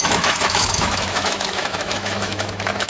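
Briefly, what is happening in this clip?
Hands digging in potting soil and grit around a succulent.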